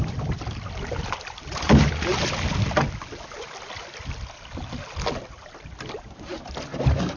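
Wind on the microphone and sea water splashing as a hooked sailfish thrashes at the surface beside the boat, with a few louder thumps and splashes.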